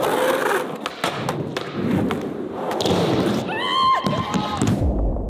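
Skateboard wheels rolling across skatepark ramps, with the board clacking and thudding several times as it hits and lands. A brief high-pitched squeal comes about three and a half seconds in, and near the end the sound dulls to a low rumble.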